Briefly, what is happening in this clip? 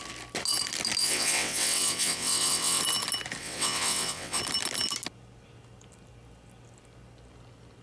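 Dry cereal poured into a glass jar in two pours, the pieces clattering against the glass and making it ring. A few single sharp knocks come before the pouring.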